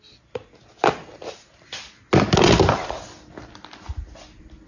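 A few knocks and then a short, loud rustling clatter of cardboard phone boxes being handled, loudest about two and a half seconds in, followed by small scattered clicks.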